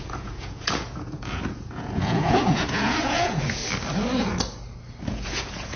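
Zipper of a soft fabric tool case being pulled open, a rasping run of a few seconds with the case rustling as it is handled, ending in a short knock as the lid is lifted.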